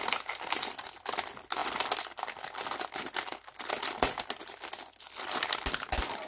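Shiny plastic wrapper of a pack of Oreo sandwich cookies crinkling as its resealable top flap is peeled back by hand, a dense irregular crackle.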